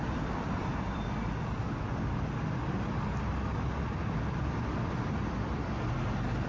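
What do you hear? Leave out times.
Street traffic: a steady wash of passing cars and other road vehicles.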